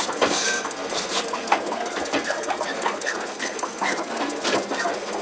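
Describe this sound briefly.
Double-ten milking parlour in operation: a dense, irregular clatter of clicks and short hisses from the milking equipment.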